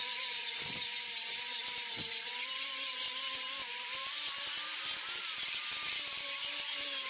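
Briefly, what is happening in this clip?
Handheld electric angle grinder grinding rust off a steel bench vise. Its whine dips and rises as it is pressed into the metal and eased off.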